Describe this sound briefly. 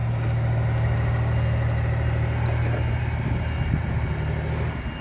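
2020 Linde H35D-01 diesel forklift's engine running and revving up and down as the truck drives about.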